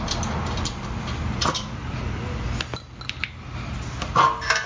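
Light metallic clinks and taps from the top mounting bolt and hardware as a motorcycle gas tank is worked off the frame. A ringing clink comes about three seconds in and another near the end.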